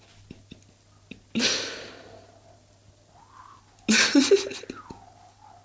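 A man's loud breathy bursts: a sharp exhale about a second in that trails off, then a louder gasping, partly voiced burst about three and a half seconds in.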